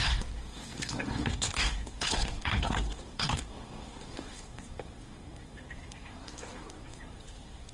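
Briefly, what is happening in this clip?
Flat stones clacking against each other in sharp knocks.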